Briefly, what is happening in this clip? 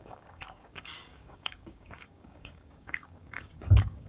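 Close-miked chewing and wet mouth sounds of a person eating rice and fried vegetables by hand, with scattered small clicks and smacks.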